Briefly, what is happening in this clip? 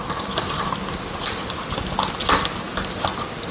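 Light clicks and taps of clear plastic die-cutting plates and a thin metal die being handled while die-cut cardstock pieces are picked out.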